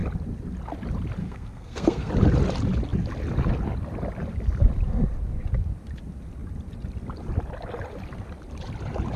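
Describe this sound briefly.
Sea kayak being paddled: a double-bladed paddle dipping and splashing in the water.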